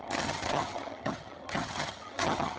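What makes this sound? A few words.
fireworks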